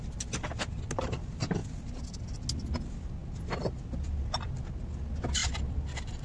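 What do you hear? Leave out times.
Irregular metallic clicks and clinks of a socket wrench, nut and clutch parts being handled as the clutch assembly and drive belt come off a Suzuki Access 125 scooter's CVT.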